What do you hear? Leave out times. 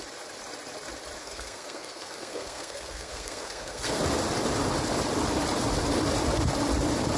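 Muddy water pouring steadily out of a corrugated roadside culvert pipe into a pool, the culvert flowing again after a beaver blockage inside it was partly cleared.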